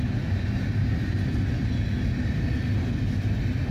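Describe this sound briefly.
Coal train's freight cars rolling past: a steady rumble of steel wheels on rail.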